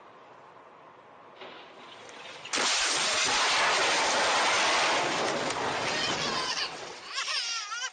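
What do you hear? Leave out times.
Car crash heard from inside the car: steady road noise.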